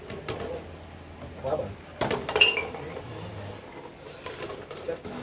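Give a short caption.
A mixed soft drink being dipped out of a large plastic jar with a mug and poured into a glass. There is liquid splashing, and the mug and glass click and knock against the jar and the table a few times.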